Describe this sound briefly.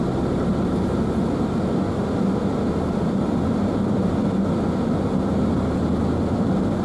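Steady road noise of a car driving through city traffic.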